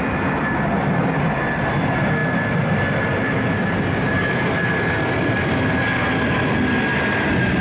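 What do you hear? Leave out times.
Twin-engine Airbus A330 airliner climbing out overhead after takeoff, its jet engines loud with a whining tone that slowly falls in pitch as it passes.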